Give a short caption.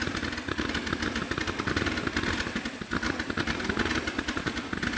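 A 0.8-inch, 300-shot roman candle barrage firing in a fast, unbroken stream of sharp pops, like a machine gun.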